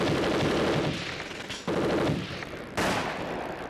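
Automatic gunfire in several rapid bursts, each lasting about a second, with brief breaks between them.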